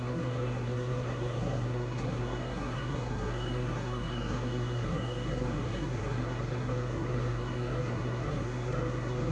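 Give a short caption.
John Deere X300R lawn tractor's engine running steadily as the tractor pushes snow with a front blade.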